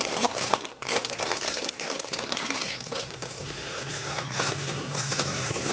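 Plastic bag and paper wrapping crinkling and rustling as a piston is unwrapped by hand. A low steady hum comes in about three seconds in.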